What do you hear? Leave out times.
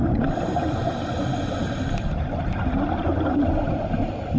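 Scuba regulator breathing heard underwater: surges of bubbling exhaled air alternating with the hiss of inhalations, over several slow breaths.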